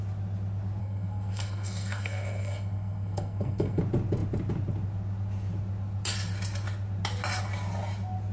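A spoon scraping thick cake batter out of a mixing bowl into a cake mould, with quick light taps of the spoon against the bowl and a sharp clack about five and a half seconds in.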